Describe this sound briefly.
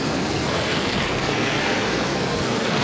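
Loud, steady rush of wind over a skydiver's helmet-camera microphone in freefall.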